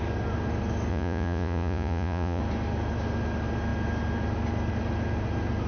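Steady low engine drone with a faint steady whine above it, the sound of fire apparatus running at the fireground.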